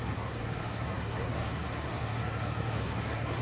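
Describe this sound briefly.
Hydraulic power unit of a movable car baler running with a steady drone while the press works.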